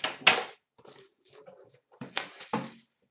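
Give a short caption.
A sealed trading-card box being opened and the metal tins inside handled.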